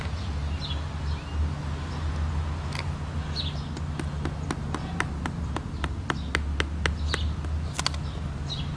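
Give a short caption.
Knife blade tapping and scraping on a wooden bow-drill fireboard, knocking the smouldering dust ember out of the notch.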